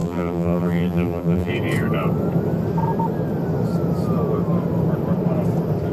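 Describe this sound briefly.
Police cruiser siren on a slow wail.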